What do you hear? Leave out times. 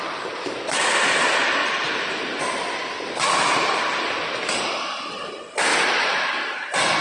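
Badminton rally: about seven sharp shuttlecock hits off the rackets, each ringing on in the echo of a large indoor hall.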